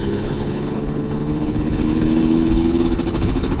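Rieju MRT 50's 50 cc two-stroke single-cylinder engine pulling in third gear. Its revs climb steadily and ease off slightly near the end.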